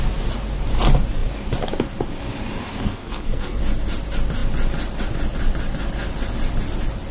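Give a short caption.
Graphite pencil shading on drawing paper: faint, scratchy runs of rapid short strokes, broken by brief pauses.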